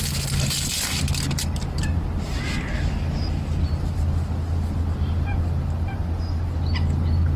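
Water birds calling across the lake, a quick series of short honking calls about two a second from about six and a half seconds in. Before them, a couple of seconds of rustling and clicking as a small plastic remote control and lamp are handled, over a steady low hum.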